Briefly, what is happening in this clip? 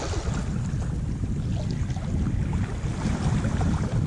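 Wind buffeting the camera microphone as a steady low rumble, over sea water washing across the reef rocks, with a few faint ticks.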